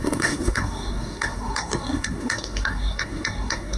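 Typing on a smartphone's on-screen keyboard: a run of short, sharp clicks, about three a second.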